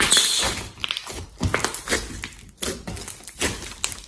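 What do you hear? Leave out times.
Hands kneading, poking and stretching a large lump of glittery slime mixed with clay and floam beads: sticky crackling and popping, in four louder spells with quieter squishing between.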